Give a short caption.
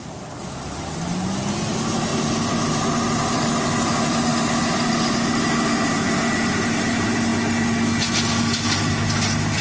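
John Deere 6620 Turbo combine's turbocharged diesel running as it harvests corn.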